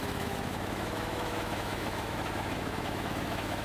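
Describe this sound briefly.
Dingo K9-3 mini skid steer's engine running steadily close by, together with the Ford 550 backhoe's engine powering the hydraulic drive of a Teagle Spiromix concrete mixer as the mixer discharges a batch of concrete into the loader's barrow.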